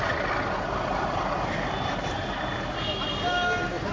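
Busy railway platform: people's voices over a steady low rumble, with a short high-pitched call or tone about three and a half seconds in.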